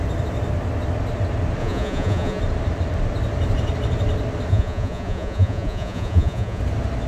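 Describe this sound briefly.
Denver Airport train, a rubber-tyred automated people mover, running at speed through its tunnel, heard from inside the car: a steady, loud low rumble with a faint whine over it.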